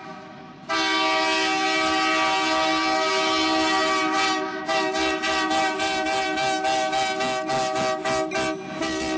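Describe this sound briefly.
Freight locomotive air horn sounding a chord.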